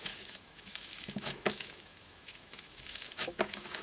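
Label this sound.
slime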